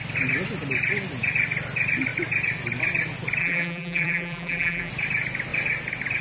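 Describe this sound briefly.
Insects droning steadily at a high pitch.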